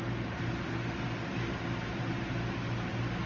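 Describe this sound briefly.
Steady low mechanical hum, like a running fan or appliance motor.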